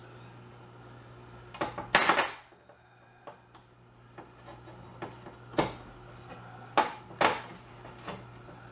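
Scattered clicks, scrapes and knocks of a tool picking at the hard wax seal on a whiskey bottle's neck, with a louder clatter of several knocks about one and a half to two and a half seconds in. A steady low hum runs underneath.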